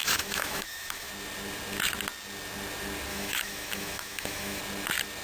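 Camera handling noise: a handful of sharp clicks and taps, irregularly spaced, as the camcorder is moved in close. A steady low hum runs underneath.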